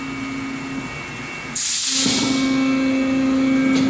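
PET preform injection moulding machine running through its cycle: a steady hum, then a sudden loud hiss of air about two seconds in that fades over about half a second. A louder steady hum at the same low pitch comes up right after and holds.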